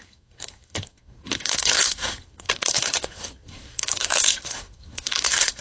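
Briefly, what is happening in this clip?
Hands pressing and squishing a jiggly, watery clear slime on a tabletop, giving wet, crackly popping clicks. After a few faint clicks.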